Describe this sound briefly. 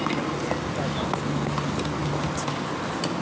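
Wheelchair tennis being played.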